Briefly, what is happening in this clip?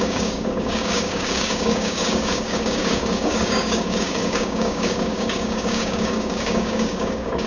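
Rustling and light clatter of food and kitchenware being handled at a counter, over a steady hum.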